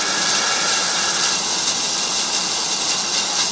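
Steady high hiss with no distinct event, with a faint thin tone near the start lasting about a second.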